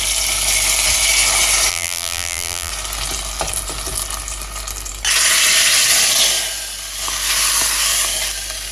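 A hot tempering of mustard seeds and curry leaves fried in ghee sizzles as it is poured into a pot of yogurt curry. About four and a half seconds in, a sudden louder burst of sizzling follows as a ladle of curry goes into the still-hot tempering pan, then it eases off.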